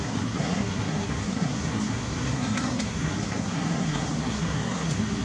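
A steady low hum of an engine idling, with a few faint clicks about two and a half seconds in.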